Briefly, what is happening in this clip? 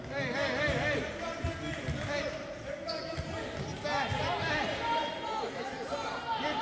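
A basketball dribbled on a hardwood gym floor.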